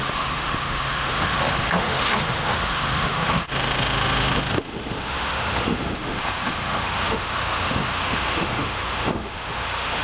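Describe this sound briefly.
Small engine running steadily, a low even hum under a noisy wash, with several sudden breaks in the sound.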